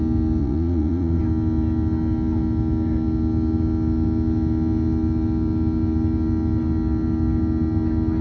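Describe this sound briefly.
Boeing 737-800 cabin noise in the climb after takeoff, heard from a window seat beside the engine. The CFM56-7B turbofans make a steady loud drone: a strong hum with a rumble beneath it and a stack of fainter steady tones above it.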